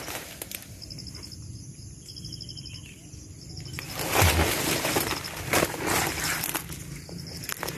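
Leaves and branches rustling and footsteps crunching on the forest floor as someone pushes through dense undergrowth, loudest from about three and a half to six and a half seconds in. Faint high chirping bird calls can be heard in the quieter stretch before that.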